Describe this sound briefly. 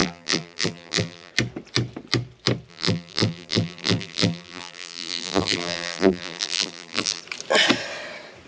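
A chisel is driven into and levered against old double-diagonal wooden hull planks, giving repeated sharp knocks and cracks of wood.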